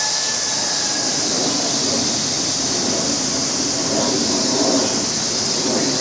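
Steady hissing background noise, strongest high up, with a faint lower murmur and a couple of brief thin tones.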